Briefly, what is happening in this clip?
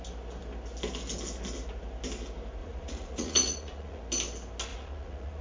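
Small hard objects spilled from a handbag clinking and tapping on a wooden floor and against each other as they are picked up, about a dozen irregular sharp clinks, some with a brief metallic ring.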